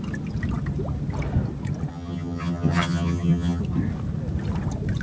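Water lapping and trickling against the side of a small boat, with a steady low hum underneath and a brief louder rush of water about two and a half seconds in.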